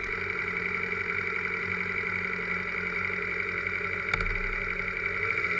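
Motorcycle engine idling steadily close by, with a single knock about halfway through.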